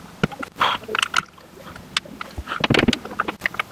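LEGO bricks being handled and pressed into place: a scatter of small plastic clicks and short rustles, the sharpest click about one and a half seconds in.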